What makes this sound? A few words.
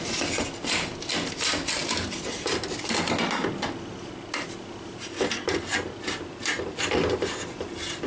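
plastic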